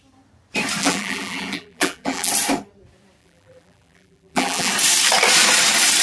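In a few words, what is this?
coin sorter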